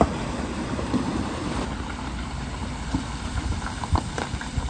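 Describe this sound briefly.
Floodwater rushing and hissing in a steady wash, with a low rumble underneath and a few sharp knocks.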